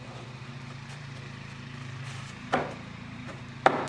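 Two sharp wooden knocks about a second apart near the end, as a thin scrap-wood shim is tapped into a homemade circular-saw jig to wedge the strip and give it clamping pressure. A steady low hum sits under it.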